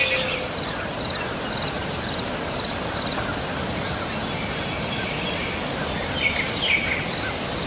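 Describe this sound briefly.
Several birds singing and chirping over a steady open-air background hiss, the calls short, repeated and overlapping.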